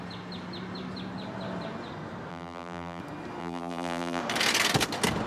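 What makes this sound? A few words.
bird, car seat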